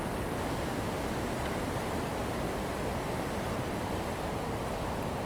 Soundscapes > Urban
Windy City Park at Night
Late night in lightly snowy park. 2ch surround. #0:04 tree squeaking #0:09 wood clanking #0:15 wind clipping #0:30 something metal squeaking, probably a sign or maybe a gate, going on up until #1:04 and again around #1:20 #0:35 something driving past in the distance, perhaps a train? #1:04 more wind, more mic clipping or moving something very close to the mic #1:28 something clicking, perhaps melting snow landing near mic? #1:44 plane? #1:49 far s-bahn train departing?